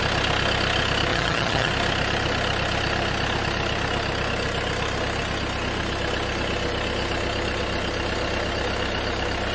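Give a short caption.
Massey Ferguson tractor's diesel engine running steadily under load, belt-driving two tubewell pumps, with water gushing from the outlet pipes into the channel.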